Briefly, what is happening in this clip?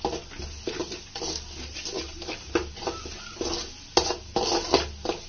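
Masala frying in a metal kadai, a gentle steady sizzle.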